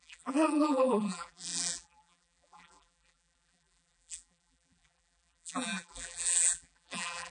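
A woman's pained groan falling in pitch, then hissing breaths. Near the end come four forced breaths blown out through pursed lips, her mouth burning from very hot chilli curry.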